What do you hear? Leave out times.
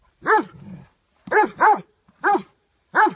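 Beauceron play-barking.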